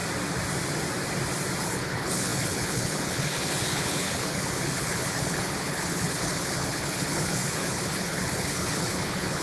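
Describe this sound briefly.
Steady hiss of a compressed-air paint spray gun laying on a colour coat, over a constant low hum.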